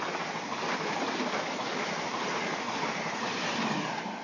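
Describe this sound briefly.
Class 90 electric locomotive and its train of Mark 3 coaches passing at speed: a loud rush of wheel-on-rail noise with a light clatter over the rail joints.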